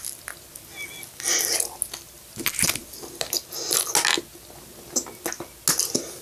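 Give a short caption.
A person biting into and chewing a slice of pizza close to the microphone: scattered quiet crunches and mouth clicks with short pauses between them.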